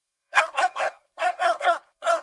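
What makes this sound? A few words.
dog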